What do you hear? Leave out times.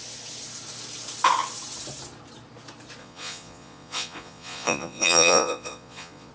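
Large ice cubes going into a glass mason jar.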